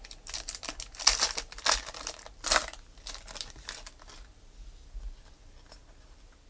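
Foil trading-card pack being torn open, the wrapper crinkling and tearing in a run of crackles for about three and a half seconds. Sparse faint clicks follow as the cards are handled.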